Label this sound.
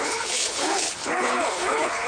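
puppy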